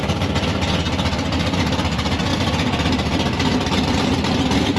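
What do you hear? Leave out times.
Drag-racing car engines running at the track, a loud, steady mass of engine sound with no clear launch.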